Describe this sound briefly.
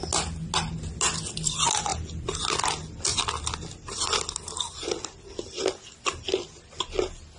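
A person chewing and biting a crunchy snack.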